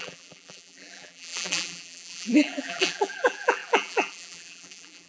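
A person laughing in a quick run of short falling 'ha' bursts, starting about two seconds in and lasting about two seconds, after a brief rustle and knock.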